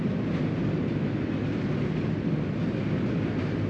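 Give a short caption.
Washington State Ferries car ferry underway, its engines and hull giving a steady low drone that holds even throughout.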